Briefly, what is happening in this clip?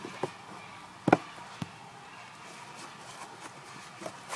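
Hard plastic clicks and knocks from the Mahindra XUV500's cabin air filter frame and housing being handled and fitted by hand.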